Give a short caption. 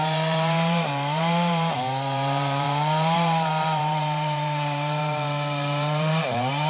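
New West 588X two-stroke chainsaw cutting through a large sengon (albizia) log at full throttle. Its engine pitch dips and recovers again and again as the chain bites and clears.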